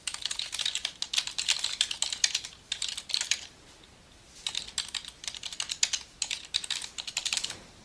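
Typing on a computer keyboard: rapid key clicks for about four seconds, a short pause, then a second run of typing. A soft dull thump near the end.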